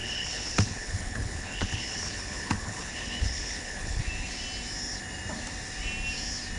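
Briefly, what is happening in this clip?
Keyboard keys and a mouse button clicking sharply and irregularly over steady background hiss.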